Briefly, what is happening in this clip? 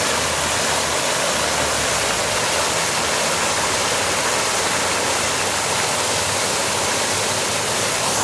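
Fountain jets shooting up and splashing down into a water basin: a steady, even rush of falling water.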